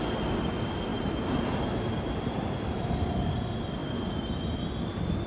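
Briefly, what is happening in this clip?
New York City subway train pulling out of the station, its wheels and motors rumbling steadily and slowly fading as it moves away.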